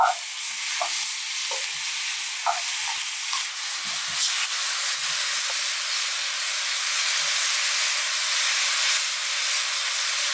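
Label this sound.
frying pan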